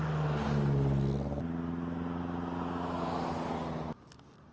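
Car passing close at highway speed: tyre roar with a steady engine note whose pitch steps up about one and a half seconds in. The sound breaks off abruptly about four seconds in.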